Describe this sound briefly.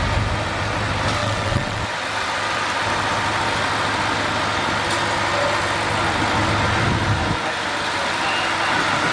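Diesel engine of a small crawler bulldozer working under load as it pushes a dump truck stuck in mud. Its deep engine note drops and returns several times as the load changes.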